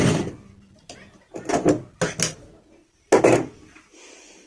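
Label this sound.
sewing machine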